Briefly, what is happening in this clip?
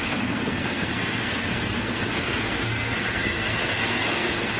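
Double-stack intermodal freight train rolling past close by: the steel wheels of the loaded well cars make a steady rumble and clatter over the rails, with faint high ringing tones above it.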